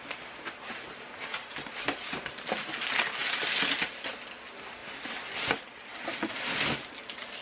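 Cardboard box flaps being pulled open and crumpled brown packing paper pulled out: a run of crackling and rustling with a sharp knock near the six-second mark.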